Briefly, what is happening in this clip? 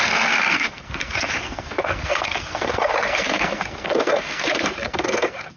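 Hand ice auger drilling a hole through snow-covered ice.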